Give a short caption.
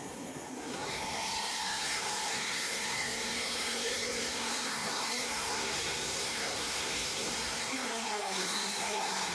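Supercharged 50cc two-stroke engine running at high revs on a dyno, on nitromethane-methanol fuel with its ignition timing reduced, which seems to make it run worse.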